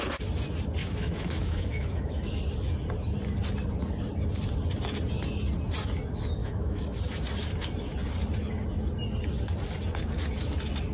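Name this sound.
leather rubbing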